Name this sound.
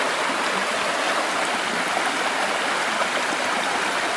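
stream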